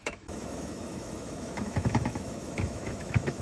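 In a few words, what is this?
gas stove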